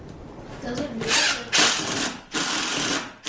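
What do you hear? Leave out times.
Cordless impact driver driving screws through a plywood crosscut-sled fence into its base, in three runs of short bursts with quiet pauses between.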